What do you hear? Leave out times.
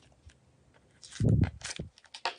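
Clay slime being pulled out of a plastic palette and handled: scattered sticky crackles and small tearing sounds, with a few soft thuds.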